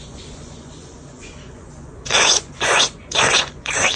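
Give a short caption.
A cat sneezing.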